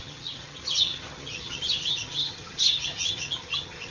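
Small birds chirping at a bird feeder: short, falling chirps, a few louder ones about a second apart with quicker ones crowded between.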